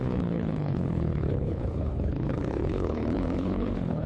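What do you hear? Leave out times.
KTM 450 SMR supermoto's single-cylinder four-stroke engine, heard loud from the rider's helmet. It is revving hard and rising and falling in pitch again and again as the rider accelerates, shifts and shuts off for corners.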